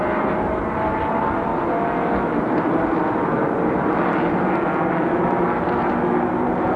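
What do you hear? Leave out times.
Racing car engines running at speed, several overlapping, their pitches rising and falling as the cars accelerate and lift around the circuit.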